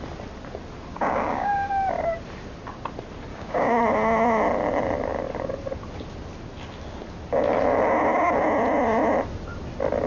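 Sleeping newborn Brittany puppies squeaking and making rough, wavering whimpers in four short bouts. The first is a thin squeak that falls slightly in pitch; the later ones are longer and rougher.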